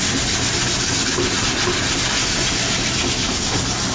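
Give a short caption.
Sandpaper rubbed by hand over a finished-plywood clock housing: steady rubbing.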